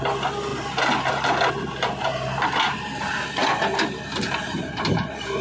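JCB 3DX backhoe loader's diesel engine running steadily while the backhoe bucket digs into soil, with a series of irregular knocks and clatters from the bucket and arm.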